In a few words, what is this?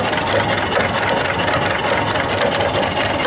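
steam engine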